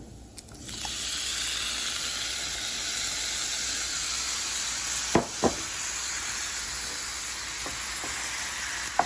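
Undrained canned diced tomatoes sizzling in a hot pan of browned ground beef; the steady sizzle starts about half a second in. Two sharp knocks in quick succession about halfway through, and another near the end.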